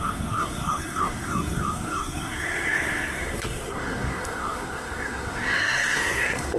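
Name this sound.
breathing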